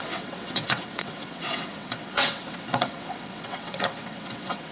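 Small plastic clicks and taps as a laptop's webcam module and its cable are pressed into place at the top of the screen lid, irregular, with one sharper snap about two and a half seconds in.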